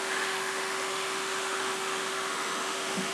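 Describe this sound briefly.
Vacuum cleaner running steadily: an even rushing noise with one steady hum-tone in it, unchanged throughout.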